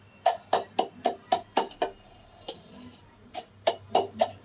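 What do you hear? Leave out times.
Wooden pestle pounding in a wooden mortar, crushing naphthalene mothballs into fine powder.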